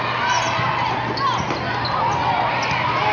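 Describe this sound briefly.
Busy indoor volleyball hall: many overlapping voices of players and spectators calling out, with scattered ball hits and bounces from the courts, over a steady low hum of the hall.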